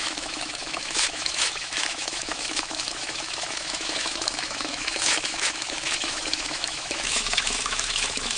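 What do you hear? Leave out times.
Water pouring and trickling steadily, with many small splashes.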